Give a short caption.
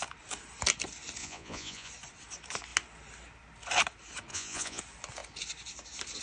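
Clear plastic card sleeves crinkling and rustling as Pokémon trading cards are slid into them one after another, with light clicks and taps of card stock. The sounds are quiet and come in short, frequent bursts of rustle.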